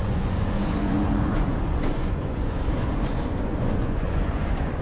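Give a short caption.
Steady low rumble of wind and road noise picked up while riding a bicycle, with many short sharp clicks and rattles scattered through it.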